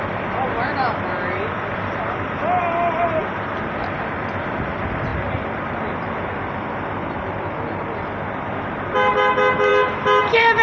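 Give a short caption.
Steady drone of idling engines and street traffic.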